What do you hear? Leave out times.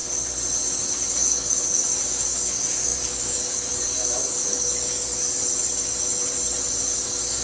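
Wire EDM machine cutting: the spark erosion along the 0.010-inch wire under a water flush makes a steady, high-pitched sizzling hiss over a steady machine hum.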